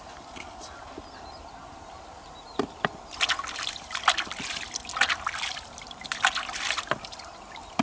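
Hands splashing and sloshing in shallow water, with sharp clicks among the splashes, bunched between about two and a half and six and a half seconds in. A faint steady hiss runs underneath.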